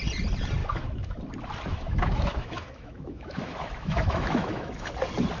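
Wind buffeting the microphone and water sloshing against a boat, with short rattles and clicks from a spinning reel being cranked as a small fish is reeled in.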